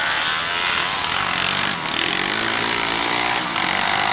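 Engines of several three-wheeler ATCs racing around a motocross track, revving hard in a steady buzzing din whose pitch rises and falls.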